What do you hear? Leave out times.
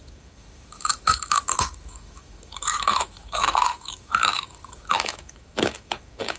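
Tanghulu being chewed: the hard sugar shell cracks and crunches between the teeth in a steady run of sharp crunches.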